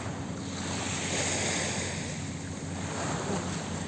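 Small waves washing on a sandy shore, a steady surf hiss, with wind buffeting the microphone in a low rumble.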